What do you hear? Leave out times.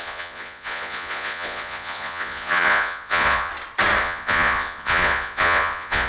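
A toddler banging on a small wooden tabletop with a plastic toy and her hand.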